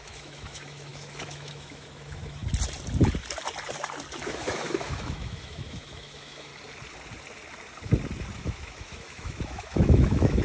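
Shallow stream trickling over stones, with a dog splashing as it wades through the water, loudest about three seconds in and again near the end.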